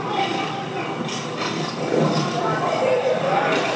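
Indistinct voices and street noise from a phone livestream recording played back over courtroom speakers, with a few sharp knocks around the middle.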